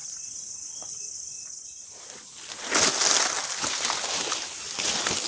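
Footsteps and rustling through leaf litter and undergrowth while walking in forest, over a steady high insect drone. The rustling becomes loud and close about two and a half seconds in.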